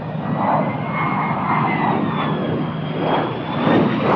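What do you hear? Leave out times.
Harrier jump jet's Pegasus turbofan running at high power in a hover.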